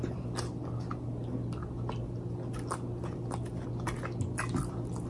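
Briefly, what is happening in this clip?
Close-up chewing and biting of grilled pork chop, with many small wet mouth clicks and smacks. A faint steady hum runs underneath.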